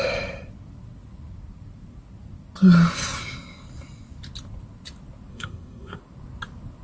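A woman yawning aloud, then a short, loud, breathy vocal burst about two and a half seconds in, followed by faint, steady ticking at about two ticks a second.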